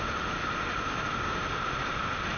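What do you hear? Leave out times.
River rapids rushing steadily around a whitewater raft, an even wash of water noise with a steady high hum over it.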